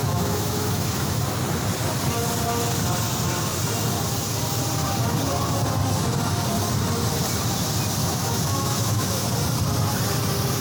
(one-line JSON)
{"title": "brass band Bronkhorst, Netherlands - Harmonie", "date": "2018-07-08 15:45:00", "description": "Brass band in distance. Soundfield mic, stereo decode\nRecording made for the project \"Over de grens - de overkant\" by BMB con. featuring Wineke van Muiswinkel.", "latitude": "52.08", "longitude": "6.17", "altitude": "5", "timezone": "Europe/Amsterdam"}